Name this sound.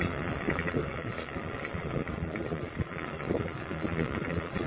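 truck engine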